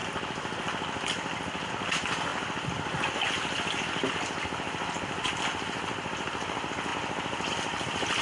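Water trickling and dripping steadily, with a few sharper single drips.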